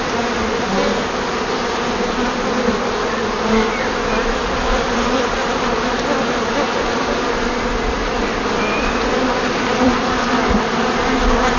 Soundscapes > Nature
In the bee box1 - swarm of bees stereo
Very close to the beehive... Only got one stitch :-) "sum, sum, sum" Some birds in the background.